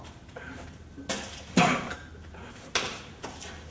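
A few brief knocks and clatters, the three clearest spread about a second apart, over a low steady room hum.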